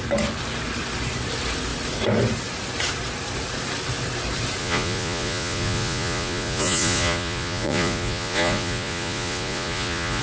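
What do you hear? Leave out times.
Pansit canton noodles with pork sizzling and simmering in a stone-coated nonstick wok as the noodles soak up the broth, tossed with a wooden spatula and a metal spoon. Under a steady sizzle come irregular scrapes and knocks of the utensils against the pan.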